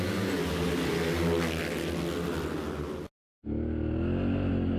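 2023 Can-Am XMR 1000R ATV's V-twin engine running under throttle, its pitch rising and falling, with a steady hiss over it. A little over three seconds in the sound cuts off abruptly to a moment of silence, then the engine comes back sounding duller.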